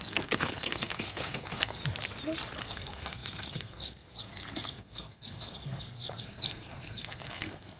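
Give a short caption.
Outdoor garden sounds: scattered rustles and clicks in grass and dry leaves.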